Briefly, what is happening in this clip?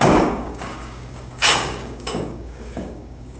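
Loaded barbell clinking and knocking as it is lowered and handled.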